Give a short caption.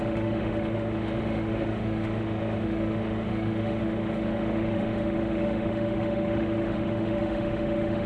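Car engine droning steadily in the cabin while the car cruises at a constant speed, with road noise underneath.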